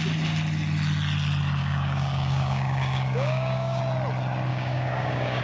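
P-51 Mustang's V12 piston engine and propeller running steadily at full takeoff power as the fighter accelerates down the runway.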